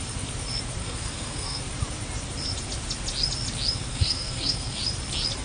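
A bird calling, first with short high notes about once a second, then from about three seconds in with a quick series of downslurred whistles, about three a second. Under it lie a faint steady insect trill and a low rumble.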